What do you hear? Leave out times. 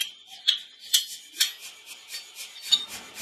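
A few sharp clinks of steel and tongs on the anvil.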